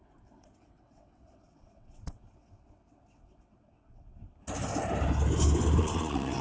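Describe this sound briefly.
A Vishal combine harvester running as it cuts wheat.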